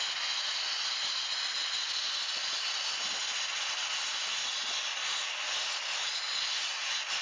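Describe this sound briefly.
Abrasive shot blaster: compressed air and grit jetting from the nozzle onto a curved body panel, a loud, steady, high hiss as the paint is stripped to bare metal.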